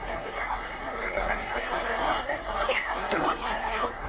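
Several people's voices overlapping in chatter and calls, with no clear words.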